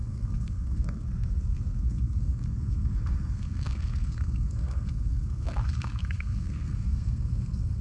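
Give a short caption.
Shallow estuary water lapping and trickling over foamy mud at the water's edge.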